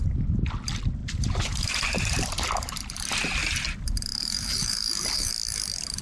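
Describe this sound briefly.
Water sloshing around a fishing kayak, with scattered small knocks and clicks over a low rumble.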